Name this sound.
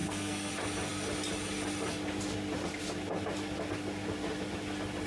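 water tap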